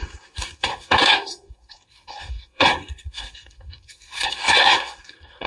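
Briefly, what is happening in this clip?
Metal clinks and knocks of a homemade Stirling engine's steel flange and seal being worked loose and lifted off its cylinder by hand. The sounds come as a handful of separate bursts.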